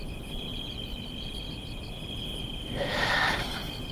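Steady high chirping of night insects, with a woman's short sobbing breath about three seconds in.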